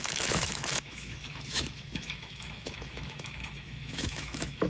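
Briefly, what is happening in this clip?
Paper being handled for a scrapbook collage: irregular rustling and crinkling of paper, with scattered light taps and sharper clicks.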